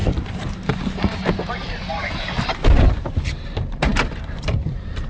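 A pickup truck's electric window motor running: a loud, annoying rattling and clicking over the truck's low rumble, with one heavy thump about two and a half seconds in.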